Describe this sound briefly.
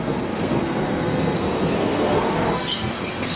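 Sea waves washing against a rocky shoreline, with wind on the microphone.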